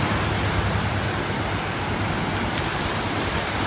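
Steady wind on the microphone over gentle surf lapping at the shore.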